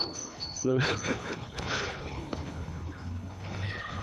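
A man's brief words, then quiet outdoor background with faint bird chirps and one soft click.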